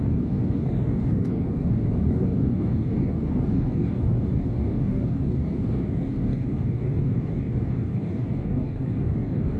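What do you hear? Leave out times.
Steady cabin noise inside a passenger airliner in flight: engine and airflow noise, an even low rumble that doesn't change.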